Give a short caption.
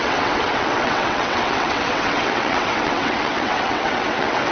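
Diesel locomotive hauling a fuel tank train, its engine growing steadily louder as it approaches.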